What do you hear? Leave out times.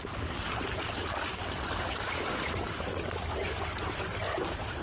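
Fast-flowing, muddy creek water rushing steadily, with irregular small splashes as Rottweilers wade and nose through it, over a constant low rumble.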